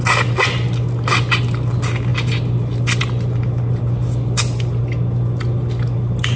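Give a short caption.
Close-up eating sounds of broiled head-on shrimp.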